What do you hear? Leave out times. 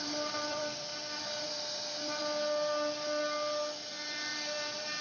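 CNC router spindle whining as its bit carves a scroll pattern into a wooden door panel, over a steady hiss of cutting.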